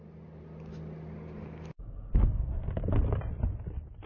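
A low steady hum, then a sudden cut about two seconds in, followed by a run of loud crunching cracks as a brick crushes a gingerbread house of baked gingerbread, icing and hard candy.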